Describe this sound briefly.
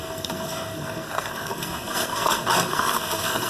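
Rolling pizza cutter wheel pressed through a baked pizza onto the cardboard beneath, with a few sharp clicks and taps among a quieter crunching and scraping.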